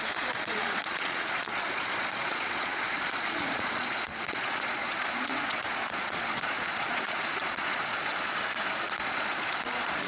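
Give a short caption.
Steady rain falling, with many sharp clicks of raindrops landing close by at irregular intervals.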